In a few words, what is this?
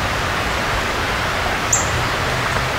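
bird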